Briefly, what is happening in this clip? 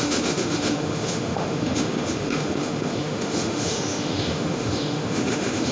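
Colored pencil scratching faintly on paper in rapid back-and-forth shading strokes.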